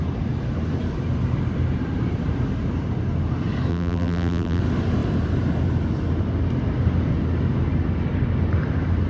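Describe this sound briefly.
Strong wind buffeting the microphone: a steady low rumble, broken by a few sudden brief cuts.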